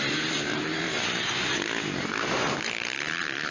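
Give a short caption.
Motocross dirt bike engines revving hard and backing off again and again while racing.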